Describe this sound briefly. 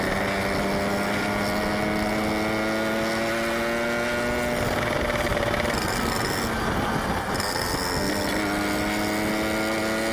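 Yamaha RX-King 135cc two-stroke single-cylinder engine under riding load. It revs up through several quick gear changes, each a rising whine that drops at the shift.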